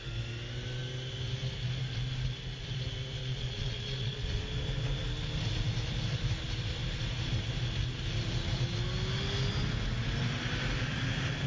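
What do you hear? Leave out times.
Suzuki sports bike riding at speed, heard from the rider's position with heavy wind noise over the microphone and the engine underneath.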